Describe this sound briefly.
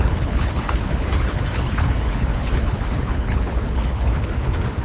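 Rain falling on monstera leaves, a steady patter with scattered drop ticks.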